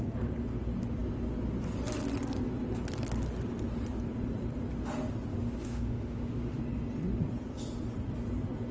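A person chewing a burger, with a few short crinkles of its paper wrapper, over a steady low background hum.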